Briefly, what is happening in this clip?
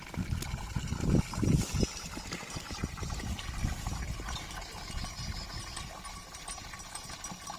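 Bells on a herd of goats ringing steadily as the goats walk through snow.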